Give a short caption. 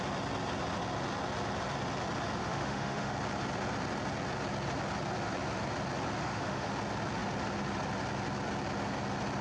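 Heavy diesel engine of the Sakai ER501F road reclaimer running steadily, heard up close from its engine deck beside the exhaust stack.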